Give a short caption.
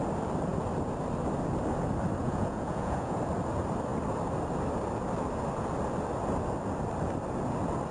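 Rough sea: heavy surf breaking and churning white over rocks, a loud continuous rumbling wash with no distinct separate wave crashes.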